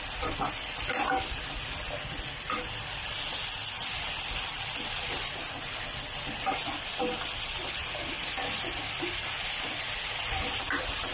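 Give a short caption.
Chicken breast and cucumber pieces sizzling steadily as they are stir-fried in a pan, with a spatula now and then scraping and knocking sharply against the pan as the food is turned.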